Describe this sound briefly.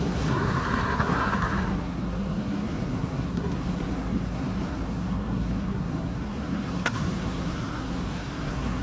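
Diesel engines of road-paving machines, an asphalt paver and a tandem roller, running with a steady low drone. A few sharp clicks and short bursts of noise come over it.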